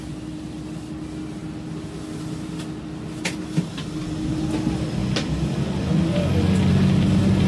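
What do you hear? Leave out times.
Engine and road noise heard from inside a moving vehicle's cab.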